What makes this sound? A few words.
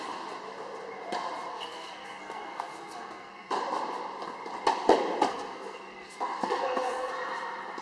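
tennis ball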